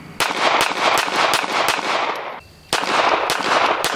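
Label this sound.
pistol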